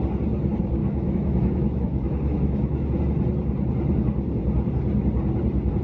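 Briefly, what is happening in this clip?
Jayakarta Premium passenger train running at speed, heard from inside the coach: a steady, loud low rumble of wheels on the rails with a low hum underneath.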